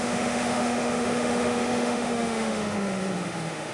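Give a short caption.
Ditch Witch JT9 directional drill's engine running steadily under load while pulling the rod string and conduit back.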